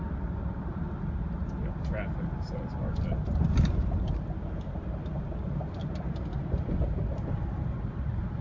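Inside the cabin of a 2003 Chevrolet Suburban half-ton at about 60 mph: steady engine and road drone with a few light clicks. Its 4L60-E automatic is in drive and keeps dropping in and out of overdrive, which the owner suspects is slipping or a faulty overdrive shift solenoid.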